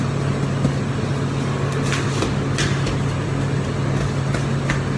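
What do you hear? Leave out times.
Steady low mechanical hum of kitchen machinery, with a few faint taps as pizza dough is pressed out by hand on the counter.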